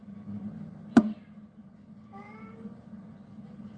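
A single sharp knock about a second in, then a cat's short meow, over a steady low hum.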